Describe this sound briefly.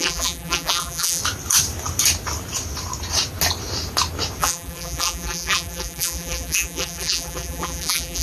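A person chewing food close to the microphone.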